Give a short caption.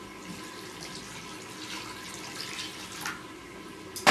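Aluminium cooking pots and lids clanking and knocking as they are handled.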